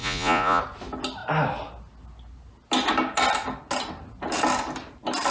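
Hard objects being handled and set down: a string of knocks, clinks and clatters, with a short lull about two seconds in and then a busier run of knocks.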